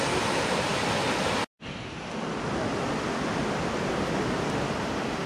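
Merced River rapids rushing below the bridge, a steady white-water noise mixed with wind buffeting the microphone. The sound cuts out for a split second a little under two seconds in.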